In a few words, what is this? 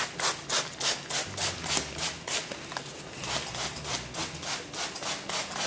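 spray bottle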